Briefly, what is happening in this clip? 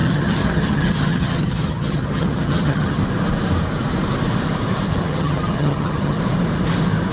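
Hurricane-force wind blowing loudly and without a break, a dense rushing noise with a heavy low rumble.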